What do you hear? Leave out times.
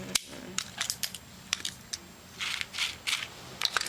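Small metal upholstery nails and staples rattling and clinking in a plastic box and a wooden tray as they are handled, a run of sharp irregular clicks.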